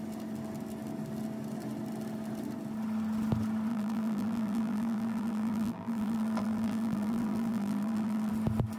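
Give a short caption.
Stick (arc) welding on a crankshaft journal, building up the worn journal with weld metal: the arc sizzles steadily.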